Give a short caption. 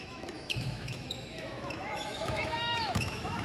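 Basketball bouncing on a hard court amid indistinct voices of players and spectators, echoing in a large hall.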